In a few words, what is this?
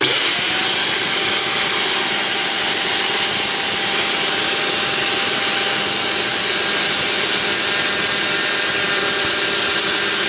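angle grinder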